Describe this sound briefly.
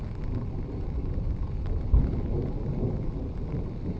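Street ambience from a walk: a steady low rumble of wind on the microphone and traffic.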